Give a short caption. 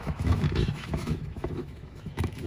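Nylon webbing strap being pulled and worked through the slots of a metal scuba backplate.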